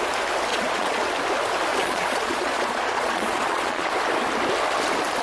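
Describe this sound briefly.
Shallow river rushing over stones.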